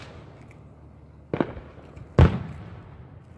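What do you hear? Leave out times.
Distant aerial fireworks bursting: several separate sharp bangs.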